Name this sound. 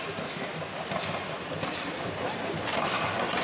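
tractor engine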